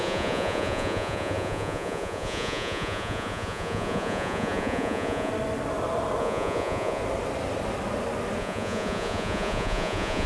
Nossa Senhora do Pópulo, Portugal - Crazy Echoes
Recorded with a ZoomH4N. No distinguishable voices, only echoes.
3 March 2014, 17:18